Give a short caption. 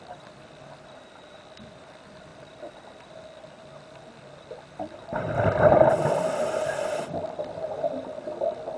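Underwater audio with a faint steady hum.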